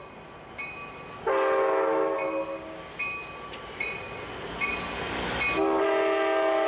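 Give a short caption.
EMD F59PHI passenger locomotive sounding its multi-tone air horn in four blasts, long, long, short, long: the standard grade-crossing warning. Between the blasts the train runs past with a steady rumble and rail clatter.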